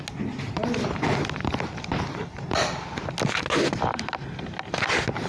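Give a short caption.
Indistinct voices in a room, with many scattered sharp clicks and knocks throughout.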